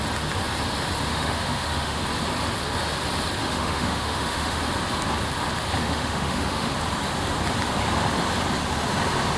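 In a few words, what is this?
passenger boat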